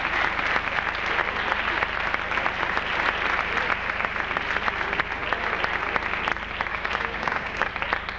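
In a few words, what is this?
audience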